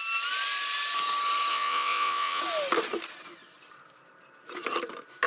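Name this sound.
router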